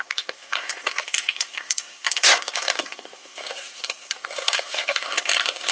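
Plastic blind bag crinkling and crackling in the hands as it is torn open, with one louder crackle about two seconds in.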